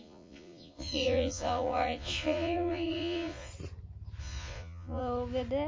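A woman's voice making drawn-out, sliding 'mmm' sounds through closed lips, long pitched notes up to a second each. From about a second in there is a steady low hum underneath.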